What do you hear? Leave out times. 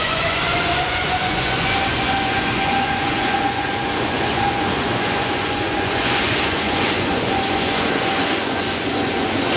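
Boeing 777-300ER's two GE90-115B turbofan engines at high thrust during the takeoff run.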